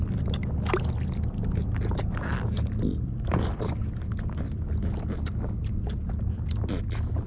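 A small boat's engine running steadily, with scattered sharp knocks and clicks over it.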